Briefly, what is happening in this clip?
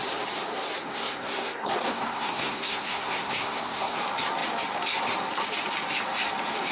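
Egg fried rice being stir-fried in a wok: a steel ladle scraping and turning the rice against the wok, with steady sizzling and a rasp of metal on metal.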